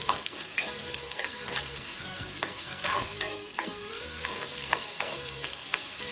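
Sliced onions sizzling in hot oil in a metal kadai, with a slotted metal spoon scraping and knocking against the pan many times as they are stirred.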